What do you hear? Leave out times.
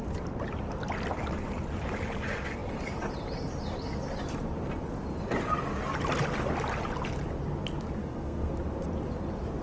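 Canoe being paddled through flood water: paddle strokes swishing and dripping, with scattered sharp knocks of the paddle against the canoe and a steady low wind rumble on the microphone.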